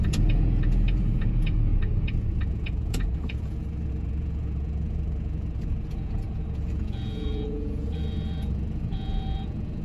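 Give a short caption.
Truck engine idling, heard from inside the cab as a steady low hum.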